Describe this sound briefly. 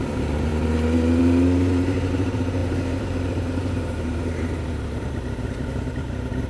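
Sport motorcycle engine heard from on board the bike while riding.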